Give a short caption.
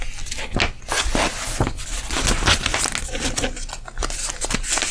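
A sheet of paper rustling and crinkling as it is folded by hand into a paper airplane, with fingers pressing and sliding along the creases.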